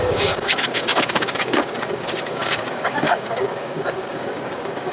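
Light clicks and taps of a small metal screw being handled, with one sharp click about one and a half seconds in, then only faint low sound.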